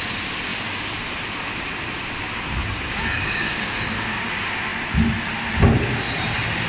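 Log rotary veneer peeling line running: a steady industrial machinery din, with three short heavy knocks in the last two and a half seconds.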